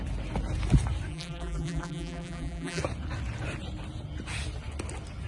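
Dogs playing and scuffling, with short dog vocalizations. A single sharp thump comes about half a second in.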